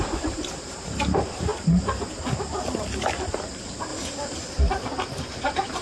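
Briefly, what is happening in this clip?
Chickens clucking: many short, scattered calls with the odd sharper cluck.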